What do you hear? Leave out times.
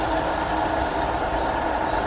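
Steady low mechanical rumble with a constant hum, the sound of running rail or road traffic.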